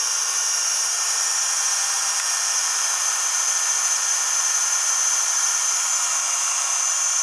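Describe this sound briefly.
Steady high-pitched whine of an electric motor spinning the magnet rotor of a regenerative acceleration generator test rig at constant speed, its pitch shifting slightly a few times as the speed drifts.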